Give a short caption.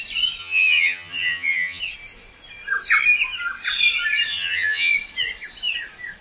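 A chorus of several wild garden birds singing and calling at once, a dense overlapping run of quick high chirps and trills.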